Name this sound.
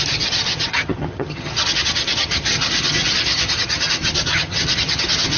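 spray can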